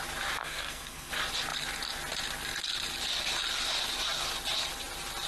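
Open-air waterhole ambience: a steady hiss with scattered short high chirps and clicks, a sharp click about half a second in, and the chirps busiest in the middle.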